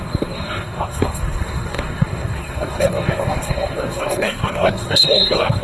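A football being dribbled on grass, with a few dull knocks of foot on ball, under men's voices calling across the pitch. A brief loud, sharp sound comes about five seconds in.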